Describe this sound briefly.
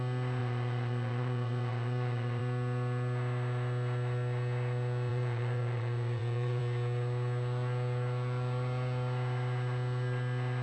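Drone's electric motors and propellers giving a steady buzzing hum.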